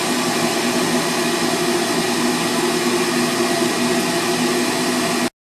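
High-efficiency furnace draft inducer motor running with a steady whir and hum. It cuts off abruptly near the end.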